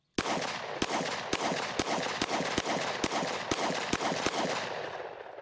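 Ten rapid shots from a 9mm pistol, about two a second, each followed by echo that fills the gaps between shots.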